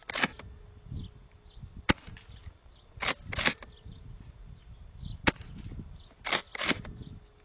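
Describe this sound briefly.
Tokyo Marui M870 gas airsoft shotgun firing in three-BB mode.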